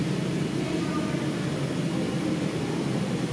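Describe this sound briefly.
Steady low rumble of an R142A subway train approaching through the tunnel, carrying into the station.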